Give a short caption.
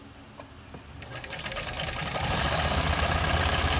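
German-made Kenmore 89 Lady Kenmore sewing machine stops and gives a few sharp clicks.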